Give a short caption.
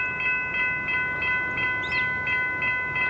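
Railroad grade-crossing warning bell ringing as the crossing activates for an approaching train.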